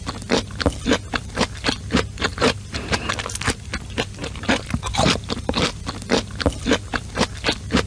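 A cat gnawing on a whole cucumber, giving crisp crunching bites about three a second.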